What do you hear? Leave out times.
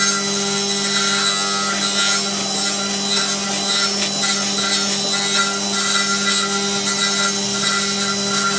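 Table saw running with a steady hum and high whine while its blade cuts a round wooden disc pushed through on a crosscut sled.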